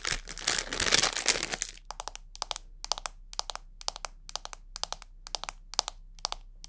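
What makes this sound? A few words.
fingernail tapping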